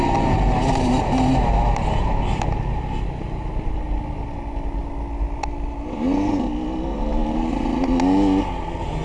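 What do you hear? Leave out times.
A vehicle engine revving up and down again and again, its pitch rising and falling with the throttle, over a steady low rumble.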